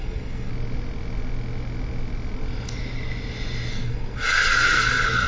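A quiet room with a steady low hum, and near the end one breath of about a second from the woman sitting in the chair.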